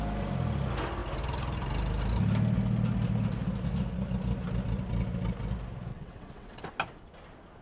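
A vintage sedan's engine running as the car drives up and comes to a stop, its low rumble fading out about six seconds in. Near the end, a couple of sharp clicks of the car's door latch opening.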